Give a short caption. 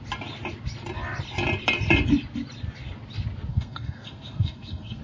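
Metal ladle clinking and scraping against a metal cooking pot, a run of short irregular clicks and knocks.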